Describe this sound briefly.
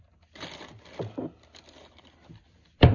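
Rummaging through gear stowed in a boat compartment: rustling, crinkling and small clicks as items are moved.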